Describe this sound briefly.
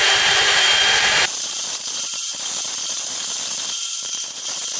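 CNC router spindle running with a steady high whine while cutting plastic leveling-foot discs at a slow, light feed.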